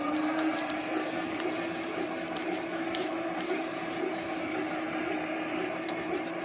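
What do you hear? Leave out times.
Electric motorized shopping cart's drive motor running with a steady whine as the cart rolls along.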